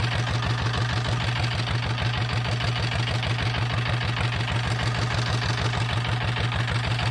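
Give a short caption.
Fishing boat's engine running steadily, with an even, rapid pulse and a strong low hum.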